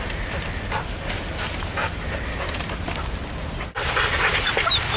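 A Wirehaired Pointing Griffon panting in quick short breaths, faint at first and then loud and close for the last two seconds.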